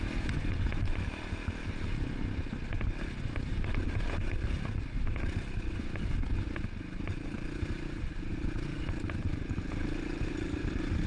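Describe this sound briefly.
Off-road dirt bike engine running under constantly changing throttle as it climbs and bumps over a rocky trail, with frequent knocks and clatter from the bike hitting rocks and roots.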